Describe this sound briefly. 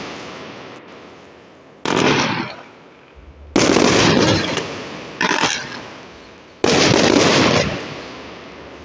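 Fireworks going off.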